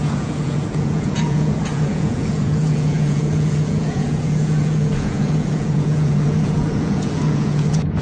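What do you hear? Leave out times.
Steady low hum of supermarket refrigerated display cases.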